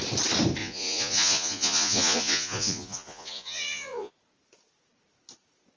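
Irregular scuffling and rustling noises, then a house cat meows once, a short call falling in pitch, about three seconds in.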